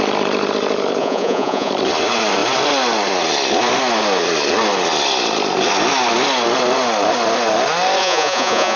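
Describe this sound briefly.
Petrol two-stroke chainsaw cutting through tree branches.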